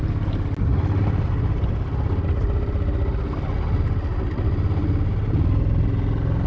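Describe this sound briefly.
Small outboard motor driving an inflatable dinghy at a steady speed, with a constant low drone.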